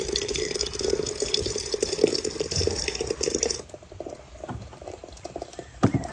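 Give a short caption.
Water running from a samovar's tap into a glass jar of apricots and sugar, splashing and filling it in two long pours, with scattered sharp ticks in the quieter stretch between.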